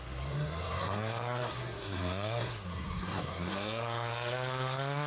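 Engine of an off-road 4x4 driving up a slope under load, its revs rising and falling several times, then held higher and steady from about four seconds in.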